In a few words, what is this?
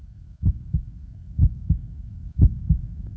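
heartbeat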